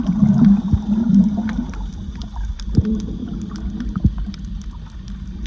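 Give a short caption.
Water gurgling and sloshing against a camera housing underwater, with scattered faint clicks.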